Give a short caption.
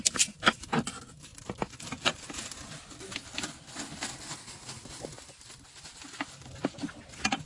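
Cleaver chopping on a round wooden chopping board: scattered sharp knocks at an uneven pace, with soft rustling of garlic skins and herbs being handled between them.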